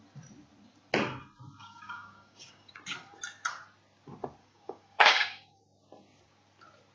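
Handling noise on a body-worn microphone being sorted out after it failed: an irregular series of clicks, knocks and rustles, the two loudest about a second and a half and five seconds in.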